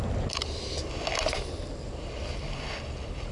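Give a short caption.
A handful of sharp clicks from a baitcasting reel being handled.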